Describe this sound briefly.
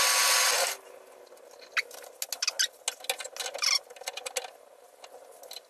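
A tool rubbing and scraping against a hardwood bowl spinning on a woodturning lathe. It comes in spells.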